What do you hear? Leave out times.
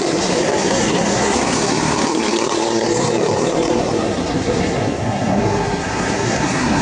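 Several racing go-kart engines running on track, their pitch rising and falling as they accelerate and brake through the corners, with more than one kart heard at once.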